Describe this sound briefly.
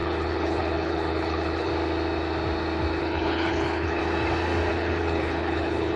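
Tractor diesel engine running hard at a steady pitch under heavy load, a constant drone that does not rise or fall. Crowd voices are faint behind it.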